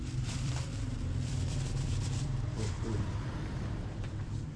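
A motor vehicle running on the road: a steady low engine and road rumble. A faint voice is briefly heard about two and a half seconds in.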